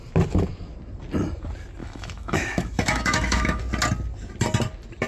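Metal parts and tools being handled: a sharp knock early on, a cluster of ringing metallic clinks in the middle, and a few more sharp knocks near the end.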